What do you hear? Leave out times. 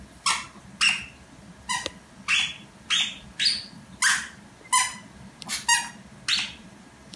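A Yorkshire terrier vocalising with a plush toy in its mouth.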